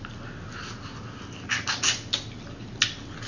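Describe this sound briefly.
Close-miked eating sounds from sucking and smacking on shell-on boiled shrimp.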